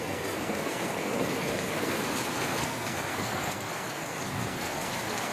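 Heavy rain pouring down, a steady even hiss with no let-up.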